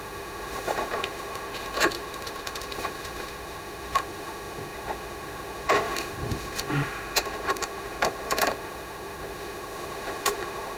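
Multigrip pliers clicking and knocking on the hose clamp at the turbo outlet pipe as it is worked loose: scattered light clicks, with one sharp knock about five and a half seconds in.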